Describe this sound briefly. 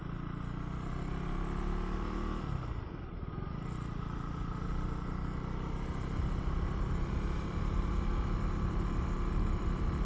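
Husqvarna Svartpilen 401's 399cc single-cylinder engine running under way, with wind noise.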